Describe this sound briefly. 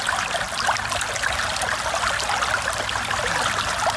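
Rushing stream running over rocks: a steady, unbroken water noise.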